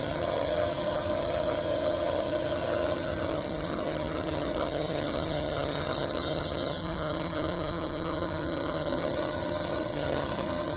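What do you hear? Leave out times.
1970 Chrysler 3.6 HP two-stroke outboard motor running steadily under way, holding one even engine note with no change in speed.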